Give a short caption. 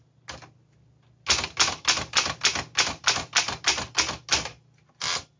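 1927 Underwood Standard 4-bank portable typewriter being typed on.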